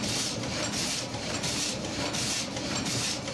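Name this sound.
sawmill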